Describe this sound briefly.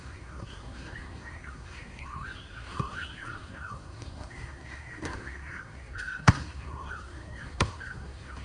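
Basketball shoes squeaking over and over on the court floor, short chirping squeals, with a basketball bouncing now and then in about half a dozen sharp smacks.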